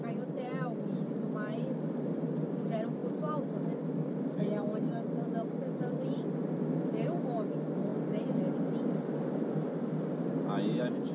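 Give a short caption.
Steady engine and road noise inside the cabin of a moving VW Kombi camper van, heard under people talking.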